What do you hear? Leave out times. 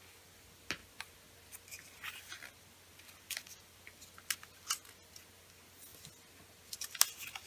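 A 15 cm square sheet of origami paper being folded and creased by hand, pressed flat against a table.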